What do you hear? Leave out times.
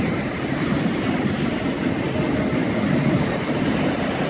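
Autorack freight cars rolling past close by: a steady noise of steel wheels on the rails.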